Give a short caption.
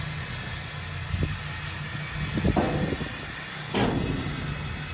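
Steady drone of the tow vehicle's engine and road noise, heard from inside a metal horse trailer as it is towed.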